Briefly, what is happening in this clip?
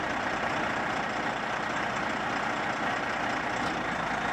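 Heavy-duty wrecker tow truck's diesel engine idling steadily.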